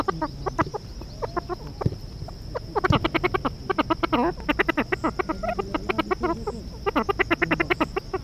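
Grey francolin (teetar) calling: several runs of quick, short clucking notes, about ten a second.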